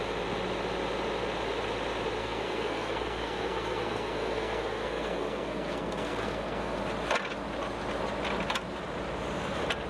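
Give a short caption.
Kubota mini excavator's diesel engine running steadily under digging load.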